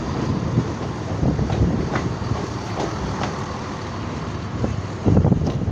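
ScotRail diesel multiple unit running past and away along the platform: a steady low rumble with a few light clicks. A louder low buffeting about five seconds in, like wind on the microphone.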